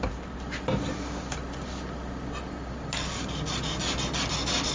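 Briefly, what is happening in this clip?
Plastic film lid on a tofu tray being slit with a knife tip and peeled back: a few light clicks.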